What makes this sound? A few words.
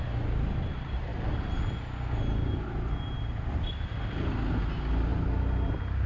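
tuk-tuk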